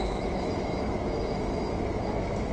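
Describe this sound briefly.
MTR metro train pulling into an underground platform behind platform screen doors and slowing. A steady rumble of wheels and running gear runs under a high whine that drifts slowly lower as the train brakes.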